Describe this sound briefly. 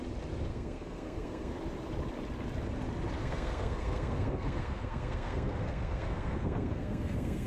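Wind buffeting the camera microphone during a fast bicycle ride down a trail: a steady, loud rush with a few faint knocks from the bike.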